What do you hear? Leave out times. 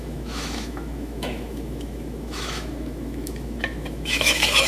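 A spoon whisking a dressing in a small wooden bowl.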